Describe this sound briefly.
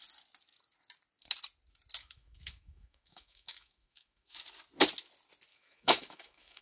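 Irregular sharp snaps and crackles of dry material being broken and crumpled by hand, with a low rumble of handling in places.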